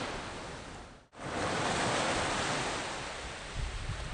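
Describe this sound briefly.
Sea waves breaking and washing up a beach in repeated swelling surges, with wind buffeting the microphone.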